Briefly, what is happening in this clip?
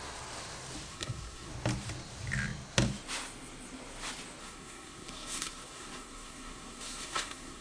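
Handling sounds of a small wooden jig, a cordless drill and wooden strips: scattered clicks and light knocks of wood and metal.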